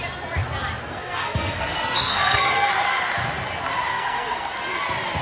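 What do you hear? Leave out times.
Gym noise: indistinct voices of players and spectators, with repeated thuds of balls bouncing on the court floor.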